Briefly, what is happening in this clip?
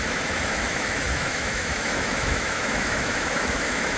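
A valley river rushing steadily: an even, unbroken hiss of flowing water.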